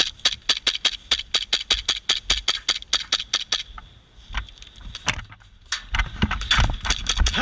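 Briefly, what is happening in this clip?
Airsoft guns firing: short full-auto bursts of clicks.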